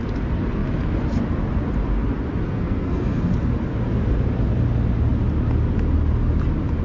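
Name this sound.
road traffic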